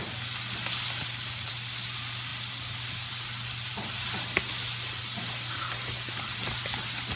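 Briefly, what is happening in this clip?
Pancake batter sizzling steadily in a hot pan, with faint scattered ticks and a low steady hum underneath.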